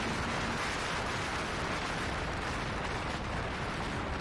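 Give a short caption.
Heavy wind rushing over the microphone of a cruiser motorcycle riding at road speed, with the motorcycle's engine running underneath.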